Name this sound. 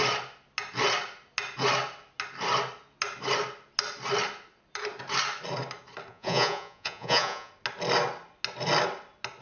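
file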